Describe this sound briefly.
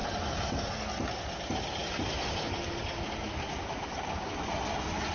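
Cummins ISX15 diesel engine in a Freightliner Cascadia tractor running rough, with a steady, uneven pulsing misfire sound. The misfire comes from compression leaking into the intake and exhaust past damaged valves and displaced valve seats in one cylinder of the head.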